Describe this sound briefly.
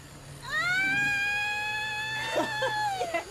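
A woman in labour screaming as she gives a final push: two long, held, high screams.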